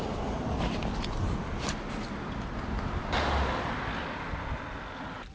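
Road traffic: cars passing on a busy street, a steady rush of tyre and engine noise with a louder pass about three seconds in. The sound stops abruptly shortly before the end.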